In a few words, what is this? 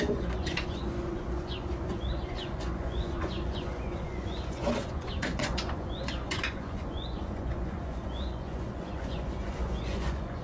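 bird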